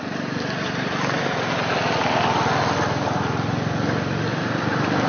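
A motor engine running, its steady low pulsing growing gradually louder.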